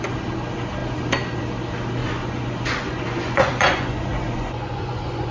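Glassware clinking: a light clink about a second in, then two sharp clinks in quick succession about three and a half seconds in, as a glass measuring jug and drinking glasses are handled and set down on a stone countertop.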